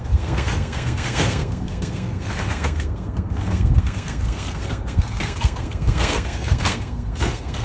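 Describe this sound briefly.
Aluminium foil being unwrapped and crumpled by hand: an irregular run of crinkles and crackles.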